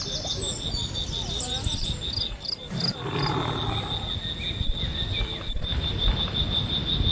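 An insect chirps steadily in a fast high pulse, about five beats a second, over a low rumble of wind or handling. Bird chirps sound in the first second, and a brief murmur of people's voices comes about three seconds in, with a few knocks.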